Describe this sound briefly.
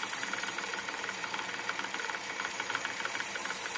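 Atlas lathe running and spinning a drill bit that drills into a brass winding-key piece, with brass chips coming off.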